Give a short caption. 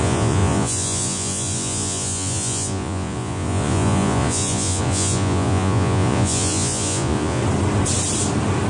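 Spray gun hissing as it lays clearcoat on at high air pressure.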